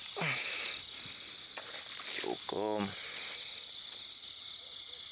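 Crickets chirping, a steady pulsing high-pitched trill. Two short falling sounds cut in near the middle, with a single click between them.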